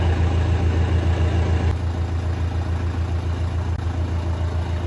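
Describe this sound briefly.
Diesel tractor engine idling steadily with a deep hum.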